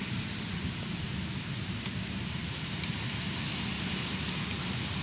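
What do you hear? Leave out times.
Steady rain and road noise inside a car driving in the rain.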